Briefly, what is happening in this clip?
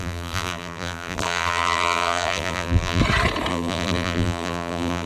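Scooter wheels rolling over pavement, with wind rushing over the phone's microphone.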